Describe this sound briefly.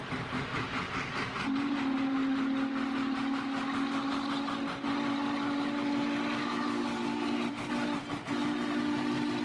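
A Norfolk & Western steam locomotive working, with an even rhythm of exhaust chuffs.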